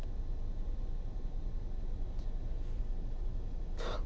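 Steady low rumble of a car's engine and road noise heard inside the cabin, with a brief hiss about four seconds in.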